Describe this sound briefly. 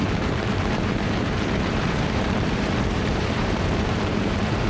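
Xiro Xplorer G quadcopter's electric motors and propellers running steadily in flight: a constant hum over a rush of air noise, heard from the GoPro carried on the drone.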